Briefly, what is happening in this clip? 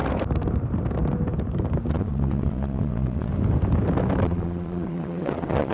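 Sport motorcycle engines running along at road speed under heavy wind buffeting on the microphone.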